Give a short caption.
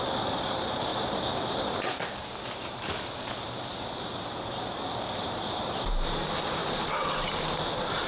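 Compound bow shot.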